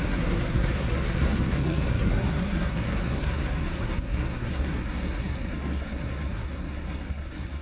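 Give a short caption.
Motorboat engine running under way, with water rushing along the hull.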